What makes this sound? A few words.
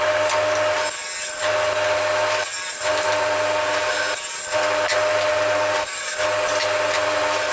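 table saw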